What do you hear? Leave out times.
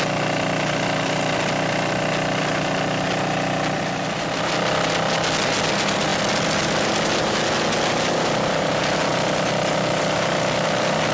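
Motorcycle riding at highway speed: a steady engine drone buried in heavy wind noise on the microphone.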